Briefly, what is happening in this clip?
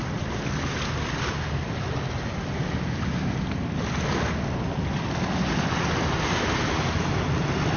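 Wind rushing and buffeting on the microphone.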